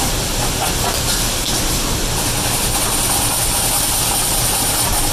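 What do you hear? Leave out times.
Graphite pencil shading on drawing paper: faint, continuous scratching of short strokes, swelling and easing in stretches.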